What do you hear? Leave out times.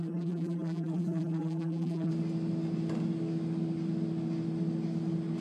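Scrub pad rubbing back and forth over a degreaser-coated stainless steel backsplash, scouring off baked-on brown carbon.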